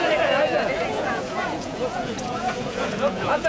Place de la Réunion, Paris, France - Place de la Réunion 75020 Paris
Marché du dimanche matin Place de la Réunion
world listening day
18 July 2010